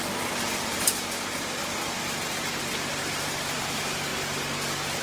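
Shrimp colour-sorting machine running: a steady mechanical hum and rush of noise, with one sharp click about half a second in.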